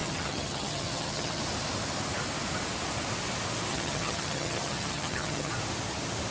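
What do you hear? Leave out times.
Man-made waterfall and the stream running below it: a steady rush of falling and flowing water.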